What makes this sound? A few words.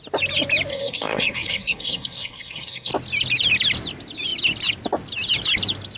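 chickens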